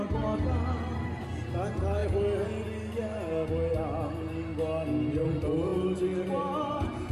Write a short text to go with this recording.
Traffic Sound, Mid-Autumn Festival barbecue event, Zoom H2n MS +XY